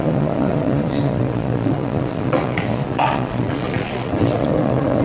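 Palette knife working whipped cream on a cake turntable: faint scraping with a few light clicks of the metal blade about halfway through, over a steady room hum.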